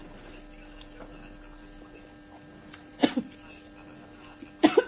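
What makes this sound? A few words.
person eating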